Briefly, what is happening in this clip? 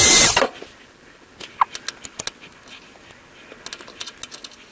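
Handheld electric heat gun running in three bursts to shrink heat-shrink tubing: a steady rush of air with a fan-motor whine that rises as it spins up. Each burst is switched off with a click, and faint ticks of wires being handled fill the gaps.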